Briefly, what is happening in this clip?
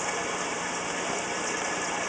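Steady hum with a water-like hiss from a running aquarium pump.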